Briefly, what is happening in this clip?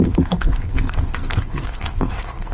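A small dog eating quail eggs off a glass tabletop: rapid, irregular chewing crunches and sharp clicks against the glass, with wet licking at the glass in between.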